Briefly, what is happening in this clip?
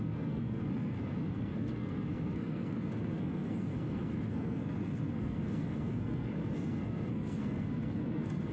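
Jet airliner in flight, heard inside the cabin at a window seat over the wing: a steady roar of engines and rushing air, with a faint steady high whine.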